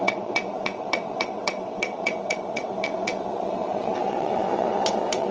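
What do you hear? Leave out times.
Hand hammer forging red-hot wrought-iron tong stock on the anvil.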